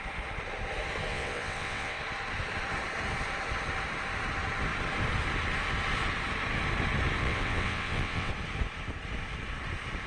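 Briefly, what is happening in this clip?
Wind buffeting the microphone over the steady rolling rumble of a drift trike's wheels on asphalt as it coasts downhill.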